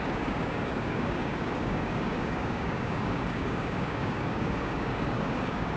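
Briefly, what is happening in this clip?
Steady rumble and hiss of ship machinery.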